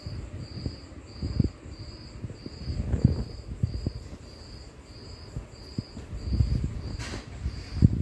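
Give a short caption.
A cotton t-shirt being handled and turned over, with soft rustling and bumps that peak a few times.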